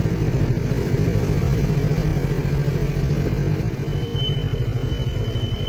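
Motorcycle engine running steadily at low road speed, with a fast even pulsing. A thin, steady high whistle joins about three and a half seconds in.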